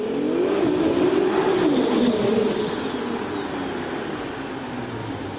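Modified Nissan GT-R R35's twin-turbo V6 accelerating, its note climbing for about two and a half seconds. It then eases off and runs on at a lower, steadier note as the car comes closer.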